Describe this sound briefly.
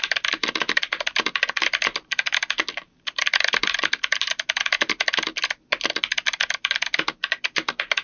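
Kailh BOX Summer clicky switches on an FR4 plate in an aluminium-cased 60% keyboard with MT3 PBT keycaps, typed on quickly: a dense patter of light clicky keystrokes.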